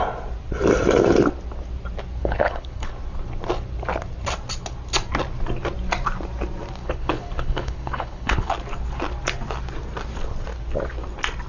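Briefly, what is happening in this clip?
Close-up chewing and crunching of spicy cold noodles and kimchi, with many small wet clicks of the mouth.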